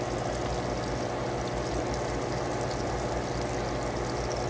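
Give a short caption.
Fish tank's water circulation: a steady trickle of moving water over a low, even hum.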